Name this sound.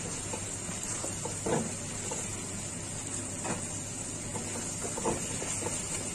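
frying chicken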